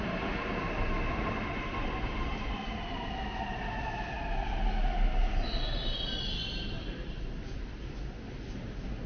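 Metro train braking at the platform: its whine falls steadily in pitch over a heavy rumble, and a brief high squeal comes about five seconds in as it slows to a stop.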